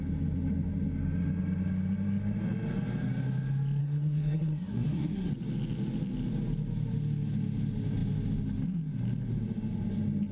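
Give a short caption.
Motorcycle engine heard from on board, its pitch climbing and dropping again and again as the bike accelerates and changes gear on a twisting road.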